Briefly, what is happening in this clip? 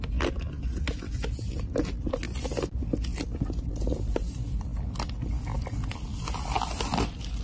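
Tearing and crinkling of packaging as a smartphone's cardboard retail box is unsealed and opened, with scattered taps and clicks of the box and its lid being handled.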